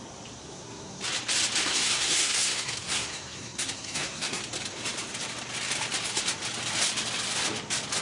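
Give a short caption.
Aluminium foil crinkling and crumpling as it is folded and pressed by hand tightly around a rack of smoked pork ribs.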